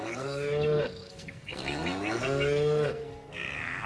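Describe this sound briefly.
Cattle mooing.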